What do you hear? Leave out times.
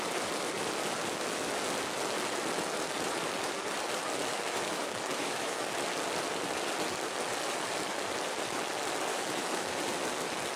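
Fireworks and firecrackers going off in a dense, continuous crackling barrage, steady throughout with no pauses and no single bang standing out.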